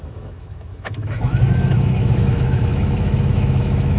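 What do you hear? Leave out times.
The car's 125cc engine is started: a click.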